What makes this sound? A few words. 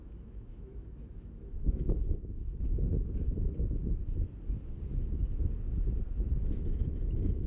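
wind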